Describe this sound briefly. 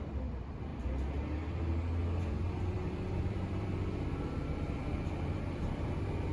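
Dennis Trident double-decker bus's diesel engine and Voith automatic gearbox heard from inside the passenger saloon, driven hard under harsh throttle pumping, the engine note repeatedly rising and falling over a steady low hum.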